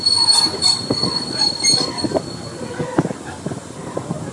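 Railway coach running along the track, heard from on board: irregular clanks and knocks from the wheels and running gear. A thin, high wheel squeal stops a little past halfway.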